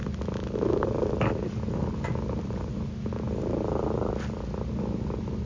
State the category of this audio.
Soundscapes > Other